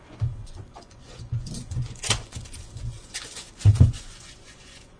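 Handling noise on a tabletop: a scatter of soft thumps and light knocks and ticks, the loudest about three and a half seconds in.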